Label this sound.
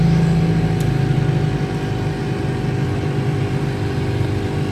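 machine hum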